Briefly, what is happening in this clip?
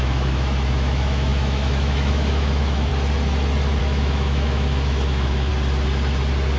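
Hoa Mai truck's diesel engine running low and steady under load as the log-laden truck creeps down a dirt slope.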